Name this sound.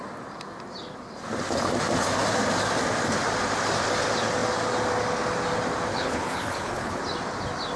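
vehicle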